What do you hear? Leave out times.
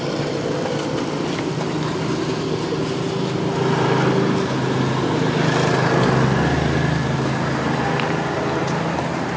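Outdoor background of people's voices and motor-vehicle noise, steady throughout, with a few brief higher-pitched sounds over it.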